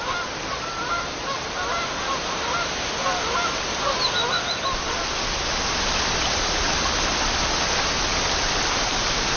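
Many short, distant animal calls over a quiet background. About four and a half seconds in, these cut off abruptly and a louder, steady rush of flowing river water takes over.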